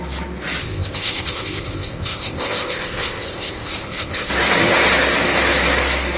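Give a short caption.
Brush scrubbing a motorcycle carburetor part in a basin of petrol: a rapid, continuous rasping.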